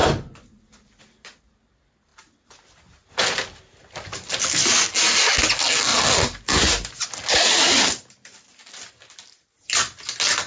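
Dishwasher door pushed shut with a sharp latch click, then protective plastic film being peeled and pulled off the top of the machine, crackling loudly in two long stretches.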